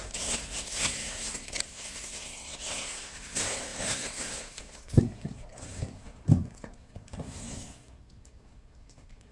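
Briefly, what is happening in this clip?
Plastic packaging crinkling and rustling as it is handled, with a couple of soft thumps.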